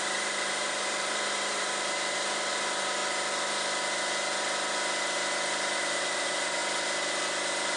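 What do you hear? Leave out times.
Benchtop injection molding machine running during an injection shot, pushing molten plastic into a faceplate mold: a steady mechanical hum with a steady high whine.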